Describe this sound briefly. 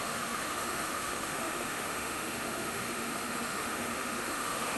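Hair dryer blowing steadily while a freshly bathed puppy's coat is dried.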